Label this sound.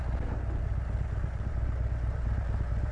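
motorcycle engine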